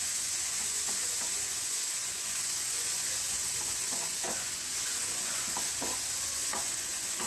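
Chopped onion, tomato and green chilli sizzling in hot coconut oil in a nonstick pan, with a steady high hiss. A wooden spatula stirs through them, giving short scrapes and taps on the pan now and then.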